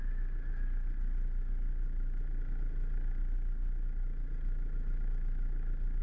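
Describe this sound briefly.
Snowmobile engine idling steadily.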